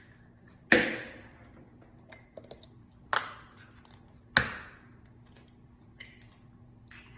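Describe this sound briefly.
Eggs being cracked and separated by hand: sharp knocks of eggshell against a hard edge and lighter clicks of shell. There are three louder knocks.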